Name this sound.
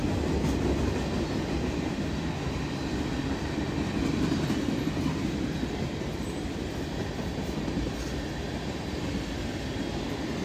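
freight train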